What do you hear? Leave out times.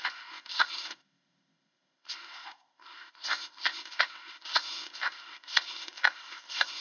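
Baby Alive doll's motorized mouth chewing on a spoon.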